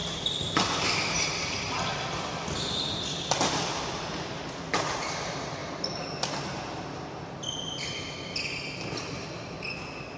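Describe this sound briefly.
Badminton doubles rally in a large hall: sharp racket strikes on the shuttlecock, echoing, with short high squeaks of shoes on the court mat between shots.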